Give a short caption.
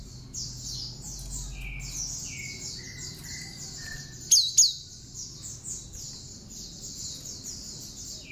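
Cinereous tit (gelatik batu) singing a continuous fast, high chatter filled with bar-winged prinia (ciblek) phrases.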